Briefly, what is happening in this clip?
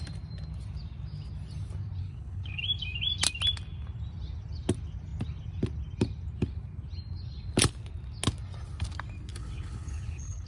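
Rubber mallet knocking plastic crack-injection ports off a concrete foundation wall: a series of sharp, separate knocks.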